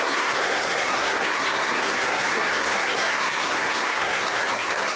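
A seated audience applauding: steady clapping from many hands that holds at full strength throughout.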